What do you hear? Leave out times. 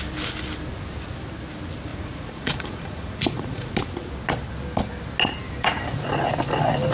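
Cooking sounds on a wooden cutting board.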